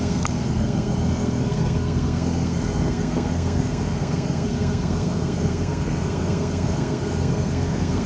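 Steady outdoor background rumble and hiss with a low, even hum underneath, like a distant engine or traffic, and a single faint click about half a second in.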